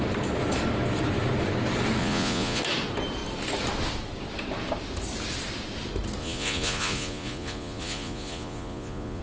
öffnen und schliessen des automaten, der kopiervorgang, im hintergrund atmo anderer kopiervorgänge
soundmap nrw: social ambiences/ listen to the people - in & outdoor nearfield recordings